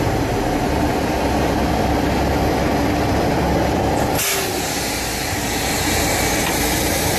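Heavy truck's diesel engine running, heard from inside the cab while the truck drives slowly. About four and a half seconds in, a short sharp burst of compressed air is followed by a steady hiss.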